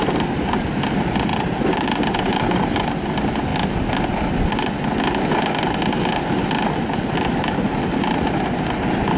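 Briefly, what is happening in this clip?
Motorcycle riding slowly down a steep, ridged concrete road, its engine running low under wind buffeting the microphone, with many small knocks from the rough surface.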